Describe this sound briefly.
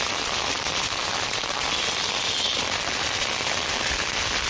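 Steady rain falling.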